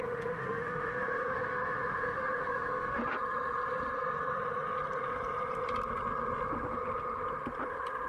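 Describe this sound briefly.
HammerHead electric pool vacuum's motor running steadily underwater as it sucks leaves and debris off the pool floor: a muffled hum with several steady tones and occasional clicks.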